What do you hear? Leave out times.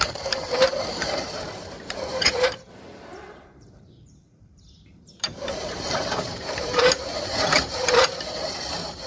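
Improvised lathe turning a steel vise screw.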